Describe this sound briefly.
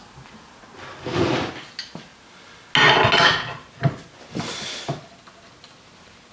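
Metal clanking and scraping as a large pipe wrench is fitted onto a steel bar clamped in a bench vise, to lever the bar into a bend.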